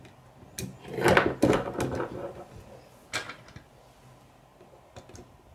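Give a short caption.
Plastic K'nex rods and connectors clicking and clattering as they are handled and snapped together, in irregular clicks with a few louder snaps.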